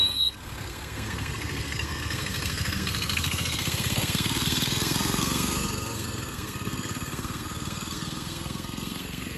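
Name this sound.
motorcycle engine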